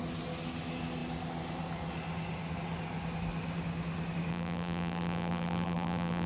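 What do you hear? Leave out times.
Southern Class 171 Turbostar diesel multiple unit pulling away from the platform.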